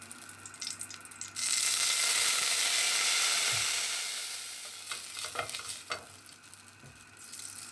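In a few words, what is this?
frying oil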